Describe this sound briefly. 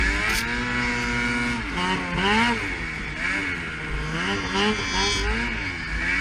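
Snowmobile engine running under throttle while riding through deep powder, its pitch rising and falling as the rider works the throttle: held fairly steady for a moment early on.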